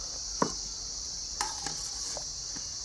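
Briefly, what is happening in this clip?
Crickets chirring steadily throughout.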